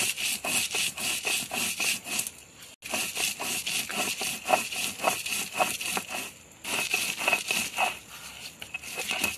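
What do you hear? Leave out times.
Stone roller being rolled back and forth on a flat grinding stone, crushing grated coconut and spices into a paste: quick rhythmic grinding strokes in runs.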